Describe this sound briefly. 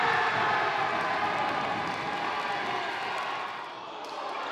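Live basketball game sound in a gym: a ball dribbling on the hardwood amid the voices of players and spectators.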